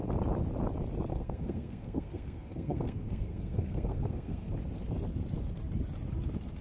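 Wind buffeting the microphone: a low, uneven rumble that swells and eases in gusts.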